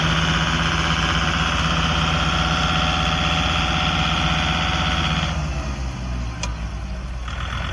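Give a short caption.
Kubota L3750 tractor's diesel engine running steadily under load while pushing loose hay with a front-loader hay sweep.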